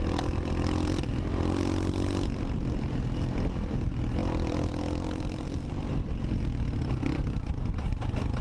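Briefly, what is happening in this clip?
Motorcycle engine running steadily while riding.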